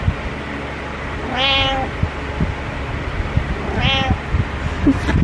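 Domestic cat meowing three times, short calls about two seconds apart, the last starting just before the end. Soft low bumps and rustling come between the meows.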